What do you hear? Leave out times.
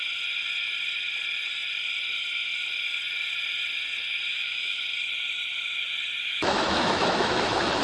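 A steady high droning hum held on several pitches.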